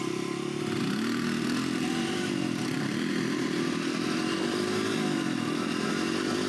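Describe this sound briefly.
Dirt bike engine heard from the rider's seat while riding, its pitch climbing and dropping again and again as the throttle is worked.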